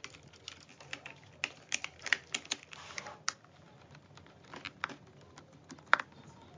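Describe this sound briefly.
Keys of a white MacBook's keyboard clicking irregularly as someone types.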